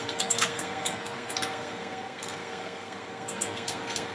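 Computer mouse clicking: quiet, scattered clicks, a quick run in the first second and a half and more near the end, with a gap between. A faint steady hum runs underneath.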